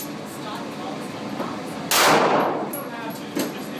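A single handgun shot about two seconds in, loud and ringing on in the echo of an indoor range.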